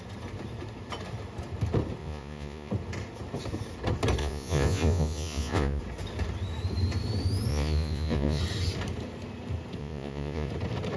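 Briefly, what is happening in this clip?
Peterbilt 520 garbage truck's diesel engine running and revving up at times to drive the Heil rear loader's hydraulics, as the cart tipper empties a yard-waste cart into the hopper and the packer blade cycles.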